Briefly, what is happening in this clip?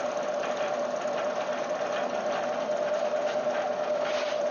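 Milling machine spindle running a small end mill that cuts a keyway slot in a shaft: a steady machine hum with one strong, unchanging tone.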